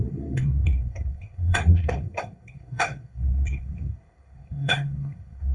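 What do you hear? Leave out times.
Metal fork clinking against a ceramic plate while mashing ripe banana: about ten sharp, irregular clicks.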